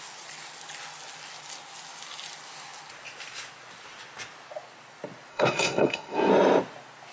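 Metal serving tongs on a wire cooling rack and ceramic plate: a quick run of sharp clinks about five and a half seconds in, then a short scrape as a piece of food is lifted off the rack. Before that there is only faint light rustling.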